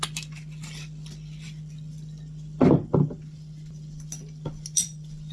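A glass bottle set down on a wooden table: two knocks about two and a half seconds in, followed near the end by a couple of light glass clinks.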